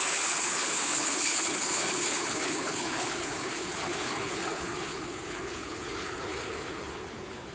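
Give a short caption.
Four CFM56 turbofan engines of an Airbus A340-300 at takeoff power as the airliner climbs out low overhead.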